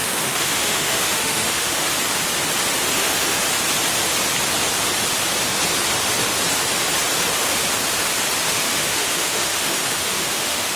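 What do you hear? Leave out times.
Whitewater rapids pouring over rock boulders: a loud, steady rush of water.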